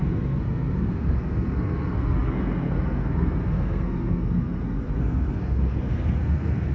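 Busy multi-lane city road traffic: a steady low rumble of buses, vans and cars passing.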